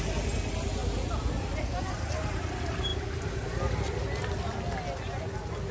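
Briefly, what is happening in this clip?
Street ambience: a steady low rumble of traffic with indistinct voices in the background.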